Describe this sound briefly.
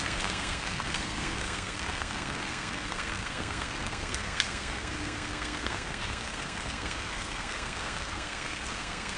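Steady rain falling.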